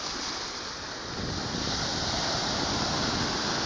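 Sea surf: small waves breaking and washing in the shallows, a steady rush that swells louder about halfway through.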